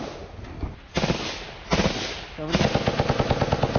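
Automatic rifle fire. There are two long bursts starting about a second in, then rapid fire at about ten shots a second from just under three seconds in.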